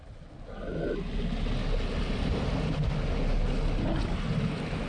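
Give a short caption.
Sea waves washing over shoreline rocks, with wind buffeting the microphone.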